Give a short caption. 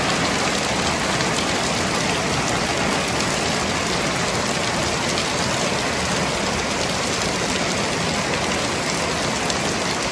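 Heavy rain pouring down steadily, a dense even hiss of drops on wet paving.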